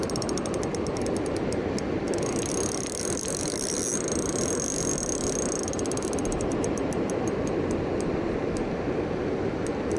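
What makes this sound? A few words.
fishing reel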